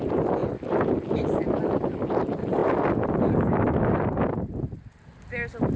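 Wind buffeting a handheld phone's microphone, loud and rough, with muffled talk under it. It drops away about five seconds in, and a man's voice is heard briefly near the end.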